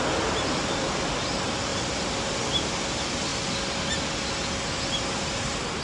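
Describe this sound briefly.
Open-air background: a steady low rush with small birds chirping over it.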